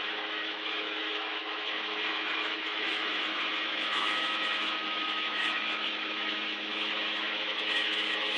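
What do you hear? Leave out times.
Gardener's gas-powered handheld garden tool, a small engine running steadily at a constant high speed with a whining hum.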